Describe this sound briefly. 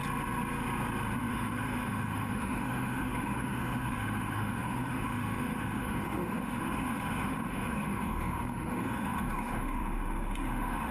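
Mini swamp buggy's engine running steadily under load as the buggy drives. A few sharp knocks, with brief dips in the engine sound, come in the later part.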